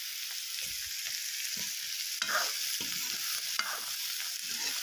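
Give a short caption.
Diced siudi stem frying in hot oil in a metal kadai, with a steady sizzle.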